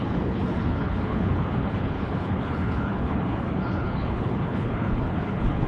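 Steady, low outdoor rumble: wind on the microphone mixed with distant city traffic noise.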